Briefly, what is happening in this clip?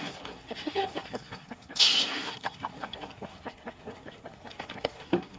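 Backyard hens clucking in a mobile coop.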